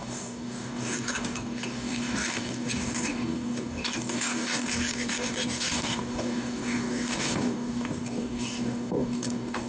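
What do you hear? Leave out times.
Chinese cleaver cutting red bell pepper into julienne strips, its blade knocking on a plastic cutting board.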